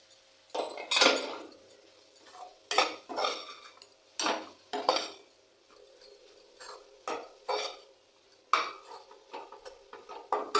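A spatula scraping and clinking against a kadhai as a mashed pea filling is stirred, about a dozen irregular strokes roughly once a second, the loudest about a second in.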